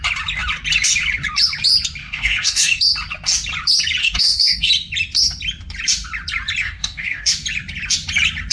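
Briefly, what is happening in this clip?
Budgerigars chattering.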